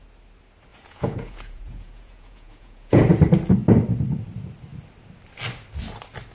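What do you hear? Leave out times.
Pen writing on spiral-notebook paper.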